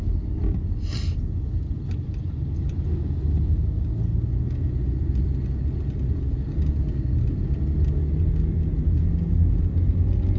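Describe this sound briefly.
Steady low rumble and drone of a moving motor vehicle heard from inside its cabin: engine and road noise.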